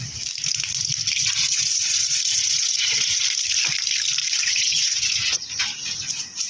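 Water gushing and splashing into a box onto a cast-iron test weight, a steady hiss that eases briefly near the end.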